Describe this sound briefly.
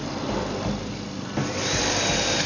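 Cordless drill running in bursts, its twist bit boring holes into pine boards.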